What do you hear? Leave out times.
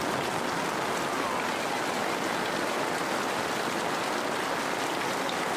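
Heavy monsoon rain falling steadily onto water tubs, puddles and a flooded lane, an even hiss that does not let up.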